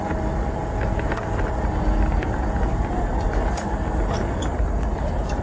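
Frontier X5 wheelchair rolling along a gravel path: a steady low rumble from the wheels, with scattered small crackles of grit and a faint steady whine.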